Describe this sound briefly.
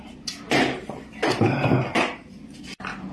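Chopsticks clicking and scraping against a stainless-steel bowl during eating, in scattered light knocks.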